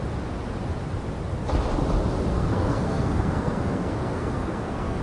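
Lake surf and wind, a steady rushing noise that turns suddenly louder and brighter about one and a half seconds in.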